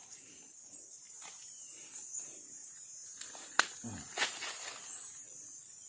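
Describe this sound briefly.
A steady high-pitched insect drone.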